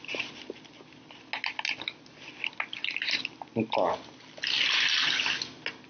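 A person chewing a bite of burger close to the microphone: faint scattered clicks and crunches of the food in the mouth, a brief hum about three and a half seconds in, and a soft rustling hiss near the end.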